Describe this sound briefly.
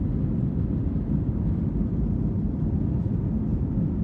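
Airbus A321 jet engines spooling up to takeoff thrust, heard from inside the cabin.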